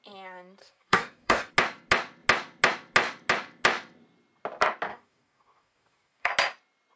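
Rubber mallet striking the steel rod of a hand grommet setter, nine sharp even blows at about three a second, driving the rod down to flare a 5mm metal grommet over its washer into the bottom anvil. A few separate, lighter knocks follow near the middle and end.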